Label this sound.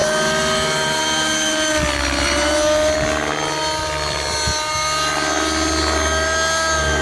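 RC helicopter engine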